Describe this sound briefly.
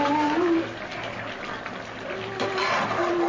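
Metal spatula stirring and scraping thick chicken curry in an aluminium pan, with several sharp clacks of the spatula against the pan.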